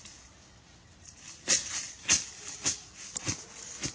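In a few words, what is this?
footsteps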